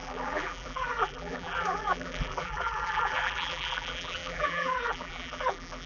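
Two-day-old Labrador puppies squeaking and whimpering: a series of short, high cries, each bending up and down in pitch.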